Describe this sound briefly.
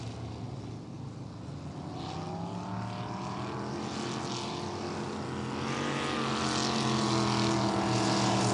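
Supercharged engines of v-drive drag boats running at full throttle as the boats race past.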